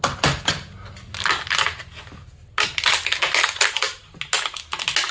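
Clear plastic waterproof case being opened and a small metal flashlight and folding knife lifted out of it, plastic and metal clicking and rattling in several quick runs of sharp clicks.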